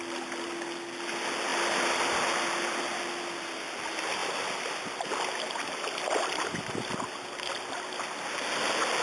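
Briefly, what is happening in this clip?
Shallow seawater splashing and sloshing as a person wades through it and a small dog swims, with small waves lapping.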